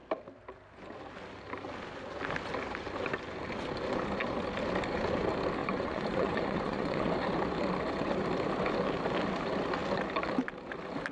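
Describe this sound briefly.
Mountain bike rolling over a trail thick with dry fallen leaves: a steady rush of tyres through the leaves, broken by frequent sharp knocks and rattles from bumps.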